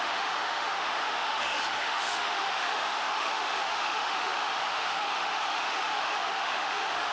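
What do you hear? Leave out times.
Loud, steady din of a large stadium crowd, many voices blending into one continuous noise with scattered individual shouts.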